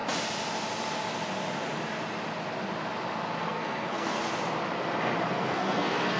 Recording at the corner of Crescent St and Saint-Catherine St. At this hour there would be a larger number of commuters heading in different directions to get to work or head to school. Yet, we hear little amounts of vehicles and pedestrians on their morning journey due to many of the workplace establishments being shut down during lockdown. We hear only a few instances of what is left of morning routines for Downtown Montreal.
Québec, Canada